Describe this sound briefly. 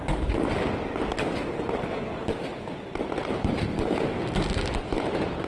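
Fireworks going off overhead.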